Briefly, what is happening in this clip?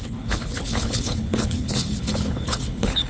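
Cut pieces of raw long bean dropped by hand into a stone mortar, landing as a patter of many small light clicks.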